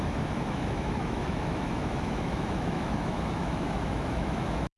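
Fast mountain river rushing over boulders in white-water rapids: a loud, steady roar of water. It cuts out for an instant near the end.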